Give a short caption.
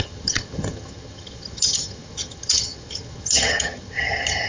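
Plastic Lego pieces clicking and snapping together as they are pressed onto a small Lightning McQueen car.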